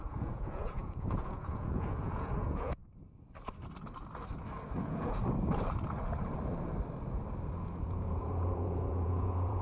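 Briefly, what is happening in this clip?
Downhill mountain bike ridden fast over pavement: knobby tyres rumbling, with rattles and clicks from the bike.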